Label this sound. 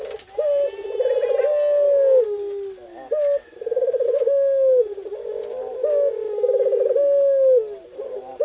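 dove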